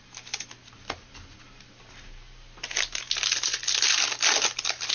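A trading-card pack wrapper being torn open and crinkled by hand: a run of crackling rips about three seconds in, loudest at about four and a half seconds, after a few faint clicks and rustles of cards being handled.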